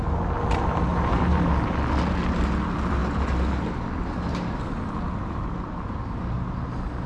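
Renault Zoe electric car rolling slowly past on a cobbled street, with tyre noise on the stones. It is loudest about one and a half seconds in, then eases off.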